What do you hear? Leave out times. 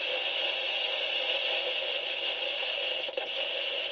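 Spirit box sweeping through radio frequencies, giving a loud, steady hiss of radio static.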